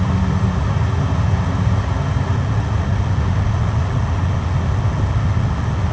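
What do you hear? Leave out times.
A steady, machine-like low rumble with hiss runs throughout.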